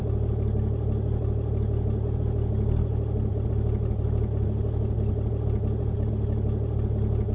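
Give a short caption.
A recorded car engine played back through the AudioMotors plug-in's Scratch mode.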